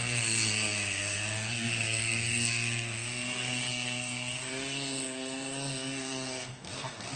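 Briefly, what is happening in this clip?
Stihl 088 chainsaw's two-stroke single-cylinder engine driving a surface-drive boat propeller at high revs.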